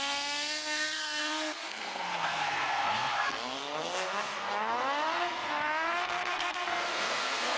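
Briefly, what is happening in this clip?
BMW M5 drift car's engine revving high, its pitch rising and falling over and over as the throttle is worked, with the tyres squealing and skidding through the slide.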